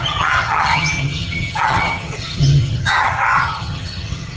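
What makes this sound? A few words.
animal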